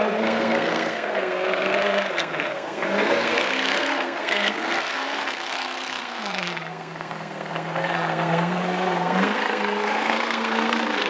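Diesel pickup truck engine at full throttle hauling a weight-transfer pulling sled, a loud sustained note whose pitch wavers, sags for a couple of seconds past the middle as the engine bogs under the load, then climbs again. The sound stops abruptly near the end.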